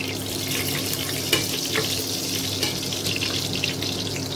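Pork belly cubes frying in hot oil in a steel pot: a steady crackling sizzle with scattered sharp pops and clicks.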